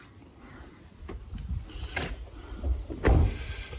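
A Land Rover Freelander 2 door being shut: a single heavy thud about three seconds in, after a second or so of low handling rumble and a few light clicks.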